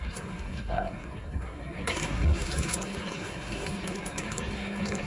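Countertop ice maker's small water pump clicking on about two seconds in and running with a steady hum, with water trickling as it fills the ice tray. The compressor has not started yet.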